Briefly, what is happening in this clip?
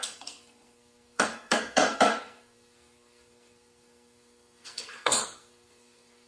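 Hammer driving a steel rod against the reverse-threaded flywheel nut of a Zundapp R150S scooter engine to break it loose.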